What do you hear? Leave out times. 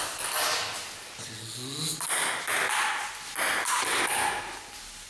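Table tennis rally.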